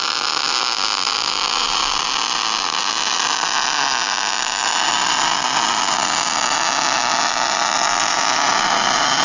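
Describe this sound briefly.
MIG welding arc sizzling steadily as beads are laid welding steel high steer arms onto a Dana 60 steering knuckle.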